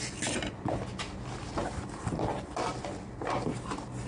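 Cardboard box being opened by hand: flaps rustling and a tight cardboard insert being worked out, a string of short scuffs and knocks about every half second.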